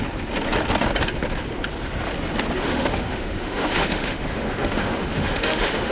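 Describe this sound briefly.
Electric mountain bike riding fast down a dirt trail: a steady rush of tyre and wind noise, with frequent knocks and rattles from the bike over bumps.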